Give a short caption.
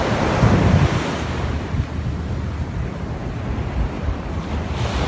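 Ocean surf breaking and washing up a sandy beach.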